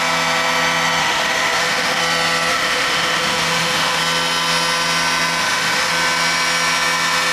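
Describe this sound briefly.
Large radio-controlled scale model helicopters flying and hovering: a steady, high-pitched engine whine made of several tones at once over the rotor noise, with some tones sliding up and down as the models move about.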